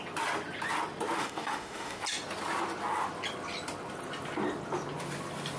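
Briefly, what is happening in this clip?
A steel plastering trowel scraping and tapping on wet cement mortar as a pond wall is plastered by hand, in short irregular strokes with a few sharp clicks.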